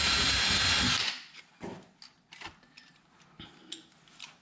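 Cordless drill running with a high whine as it bores a rivet hole up into the car's plastic underbody panel, then stopping abruptly about a second in. A few faint clicks and taps follow.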